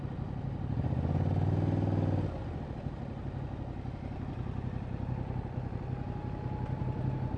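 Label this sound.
motorcycle engine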